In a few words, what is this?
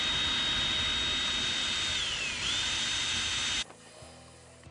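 drill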